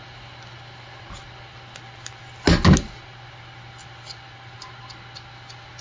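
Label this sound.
workbench handling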